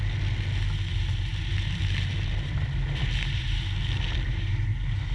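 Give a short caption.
Wind buffeting an action camera's microphone on a parasail ride: a loud, steady low rumble of rushing air.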